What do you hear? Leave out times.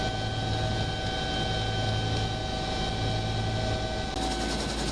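Helicopter rotor chopping in very rapid beats with the turbine engine running, heard close up from on board.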